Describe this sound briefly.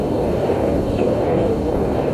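Steady wind rush on the microphone and tyre noise as a bicycle rolls along a paved trail.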